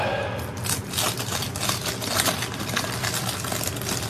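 Cellophane wrapper of a 1984 Fleer baseball card cello pack crinkling and tearing as it is pulled open by hand, a fast run of small crackles.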